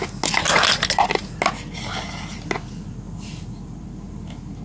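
Thickening homemade slime being stirred in a plastic cup: a quick run of sticky clicks and scrapes in the first couple of seconds, then only a few faint ticks.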